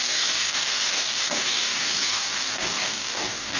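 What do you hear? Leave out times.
Diced tomatoes sizzling in butter in a non-stick frying pan, with a steady frying hiss. A slotted spatula scrapes and taps against the pan as the tomatoes are stirred.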